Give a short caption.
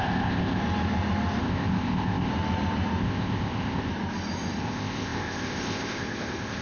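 SNCB Class 77 diesel-hydraulic locomotive hauling double-deck coaches past at low speed: a steady diesel throb with a whine that rises slowly in pitch.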